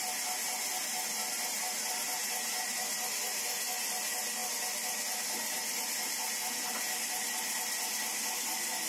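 Sawmill saw machinery running steadily: a constant loud hiss with steady whining tones through it.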